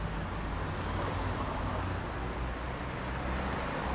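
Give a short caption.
Road traffic on a city avenue: cars passing one after another, a steady low rumble with several swells as vehicles go by.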